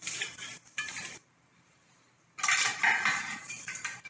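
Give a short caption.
Metal fire shovel scraping up hot coals from the hearth and tipping them onto the cast-iron lid of a Dutch oven, with gritty scrapes and metallic clinks. This puts top heat on the oven for baking. It comes in two spells with a short pause between.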